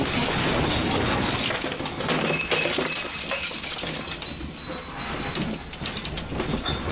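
A house shaking in the magnitude 8.8 earthquake: a low rumble under a dense, continuous rattling and clinking of loose household objects, loudest about two and a half seconds in.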